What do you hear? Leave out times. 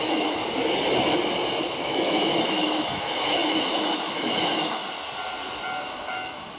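A Hankyu Kobe Line electric train runs through a level crossing, its wheels clattering, and dies away.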